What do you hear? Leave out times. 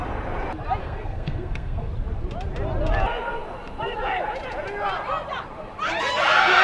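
Match commentary: a man's voice talking continuously over stadium crowd noise.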